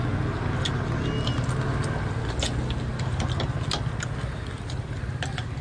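Chopsticks and spoons clicking and tapping against ceramic plates and bowls as people eat, in scattered light ticks, over a steady low hum.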